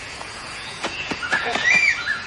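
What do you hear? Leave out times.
Tropical forest ambience.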